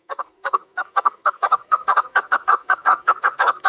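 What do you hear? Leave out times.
Chukar partridge calling.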